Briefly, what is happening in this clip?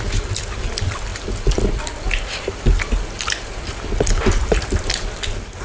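Two people eating rice and curry with their hands from steel plates: chewing and mouth smacks, with fingers mixing rice against the plates, heard as many small irregular clicks and smacks.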